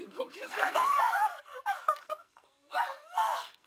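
A woman laughing while she talks, giggling through her words.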